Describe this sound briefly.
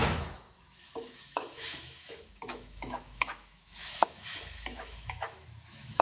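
Wooden spatula stirring grated coconut in a nonstick wok, knocking and scraping against the pan in irregular clicks.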